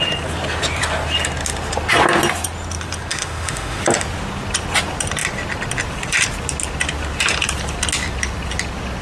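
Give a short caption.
Scattered small clicks and metallic clinks as a pushbutton switch is fitted into a plastic doorbell button case and its mounting nut is tightened by hand.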